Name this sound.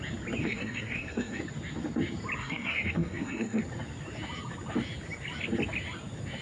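heron chick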